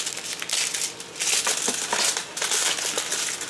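Crinkling of a chocolate bar wrapper being handled and opened by hand: a run of irregular crackles.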